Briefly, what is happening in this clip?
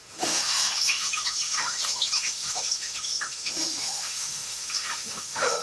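Chopped onions sizzling as they hit hot oil in an aluminium kadai, a steady hiss that slowly fades.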